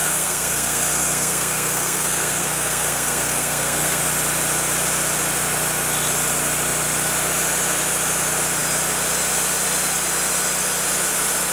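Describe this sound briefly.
Wood-Mizer LT40 hydraulic sawmill's engine running steadily with a steady whine while its hydraulics turn the log over on the mill.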